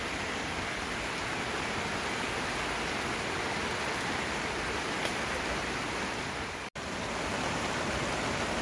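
Fast-flowing river rushing over rocks, a steady wash of water noise. The sound drops out completely for an instant about seven seconds in.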